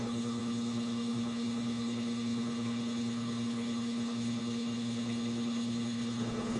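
Steady electrical mains hum, a low buzz with a stack of overtones.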